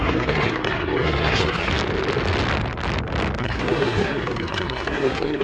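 Wind buffeting the microphone in a steady rushing noise, over choppy water lapping in a tidal channel.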